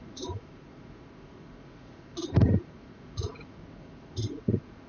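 A few separate computer mouse clicks, the loudest about halfway through, while scrolling through a PDF document.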